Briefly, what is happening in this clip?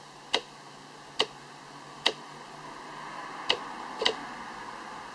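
A series of sharp clicks or taps over a steady faint hiss.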